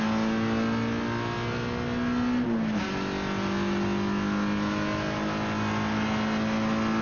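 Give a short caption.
Peugeot 106 Rally's four-cylinder petrol engine heard from inside the cabin, running at high revs on a track lap. Its pitch climbs and dips with throttle and gear changes.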